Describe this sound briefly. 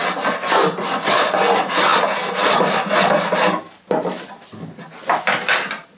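Wooden rebate plane (Simshobel) cutting a rebate along the edge of a board: quick, rasping, repeated short strokes.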